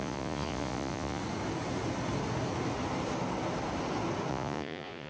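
Model trains running on the layout's track, a steady running noise of wheels on rails. It drops away suddenly near the end.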